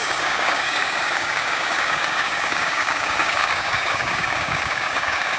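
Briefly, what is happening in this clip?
Vegetation fire burning through trees and scrub: a steady rushing crackle with irregular low pops.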